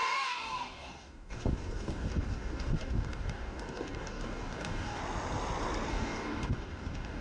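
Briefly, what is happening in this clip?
Wind on the microphone and traffic noise from a bicycle ridden through city traffic.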